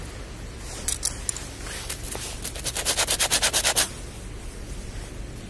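Knife blade scraping a small piece of cork as it is shaped into a fishing float: a few scattered scrapes, then a quick run of even strokes, about ten a second, lasting just over a second.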